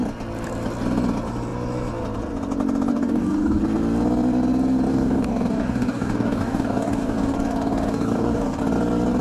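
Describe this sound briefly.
GPX Moto TSE250R dirt bike's 250 cc single-cylinder engine, fitted with a FISCH spark arrestor, running under load as the bike is ridden, revs rising and falling with the throttle.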